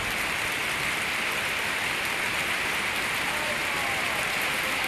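Heavy rain beating steadily on wet ground and puddles, a dense, even hiss.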